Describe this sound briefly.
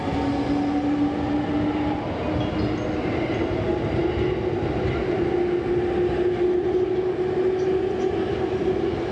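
JR East 209 series 500 electric commuter train accelerating away from a station.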